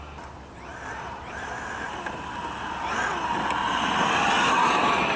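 Losi Mini WRC radio-controlled rally car running flat out on a dirt track, its brushless electric motor and 16-tooth pinion gearing whining with tyre and gravel noise. The sound grows louder as the car approaches, peaks about five seconds in, then starts to fade as it passes.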